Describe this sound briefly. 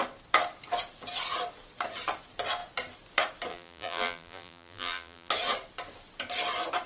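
Metal spatula scraping and stirring scrambled egg and spices around a nonstick pan, in a run of quick irregular strokes with short pauses.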